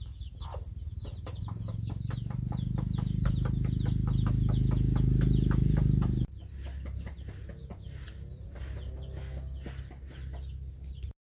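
Chickens in a bamboo coop calling rapidly, short high downward calls at about four or five a second, over a low rumble that grows louder and stops abruptly about six and a half seconds in. Softer clucking carries on after that, and then the sound cuts out near the end.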